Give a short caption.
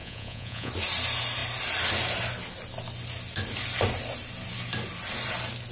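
Beef liver strips, onion and bell pepper sizzling in a pot as a wooden spoon stirs them, the sizzle swelling and easing with the stirring. Two sharp knocks.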